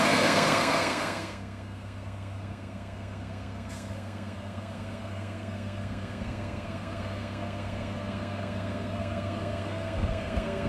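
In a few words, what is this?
wheel loader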